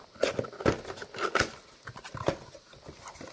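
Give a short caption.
Cardboard retail box of an Intel Core i5 processor being opened and its contents pulled out: irregular tapping, scraping and rustling of cardboard.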